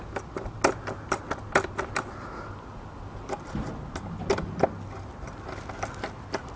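Scattered light clicks and taps of a small hand tool turning bolts on a motorcycle tail tidy, snugging them up loosely rather than fully tightening them.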